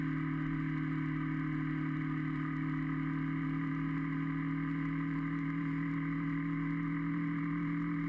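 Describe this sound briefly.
Honda CB500F's 471 cc parallel-twin engine under way.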